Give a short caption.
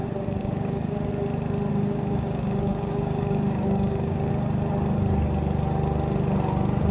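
Duricut 820 push lawn mower's 159cc petrol engine running steadily under load as it is pushed across grass, cutting.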